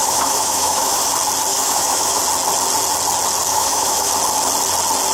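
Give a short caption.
Steady whirring of a spinning bicycle wheel, running evenly without a break.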